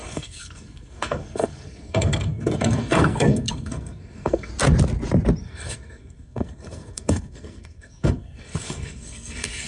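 A replacement shock absorber being worked up through a 1992 Ford F-150's front coil spring toward its upper mount: irregular knocks, clunks and scrapes of the shock body against the spring and suspension metal, with the sharpest knocks in the middle stretch and one near the end.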